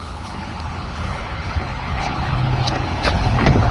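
Footsteps on an asphalt driveway, then a pickup truck's door latch clicks and the door is pulled open near the end.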